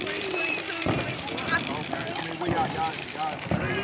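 Voices calling out over a crackle of scattered firework pops and bangs.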